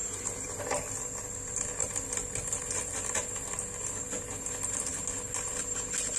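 Fish being scaled, the scaler scraping over the scales in a run of quick, irregular rasping clicks.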